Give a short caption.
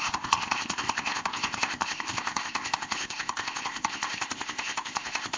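Märklin 4176/2 Stirling hot-air engine running steadily, a fast, even mechanical clatter from its piston, crank and spinning flywheel as it drives a belt-driven toy reaper.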